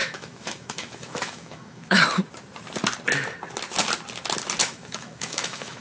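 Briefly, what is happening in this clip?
Brown paper bag crinkling and rustling in irregular bursts as kittens pounce on it and wrestle inside it.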